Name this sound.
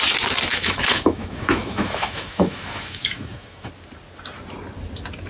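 wrapper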